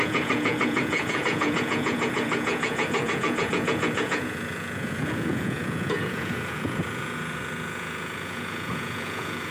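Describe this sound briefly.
SHS 81 hydraulic rock breaker on a digger's arm hammering rock, a rapid, even stream of blows in three spells.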